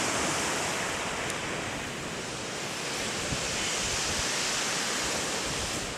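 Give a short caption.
Sea surf breaking and washing against the rock armour of a harbour breakwater, in repeated swells, with wind noise on the microphone.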